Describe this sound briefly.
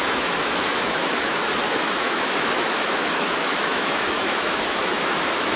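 Steady outdoor rushing hiss, with faint, short high chirps scattered through it.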